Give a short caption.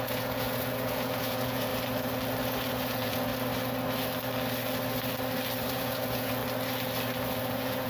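A steady mechanical hum with several constant low tones under an even rushing noise and faint crackling, unchanging throughout.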